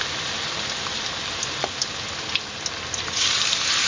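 Flour-coated salmon pieces sizzling and crackling in hot oil in a frying pan, growing louder about three seconds in.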